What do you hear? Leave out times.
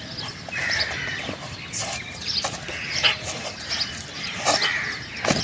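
Birds calling and chattering in the trees: many short calls overlapping and repeating throughout. A few sharp clicks cut through.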